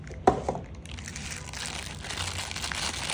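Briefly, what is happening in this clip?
Unboxing handling noise: a cardboard box knocked and slid open.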